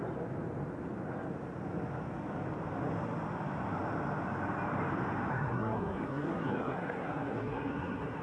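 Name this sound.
vehicle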